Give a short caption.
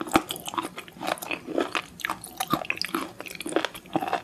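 Close-miked chewing of slices of raw abalone, with crisp, crunchy bites. It comes in two spells.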